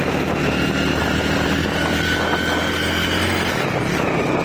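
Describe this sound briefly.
Motorcycle engine running steadily while riding along a road, with wind rushing over the microphone.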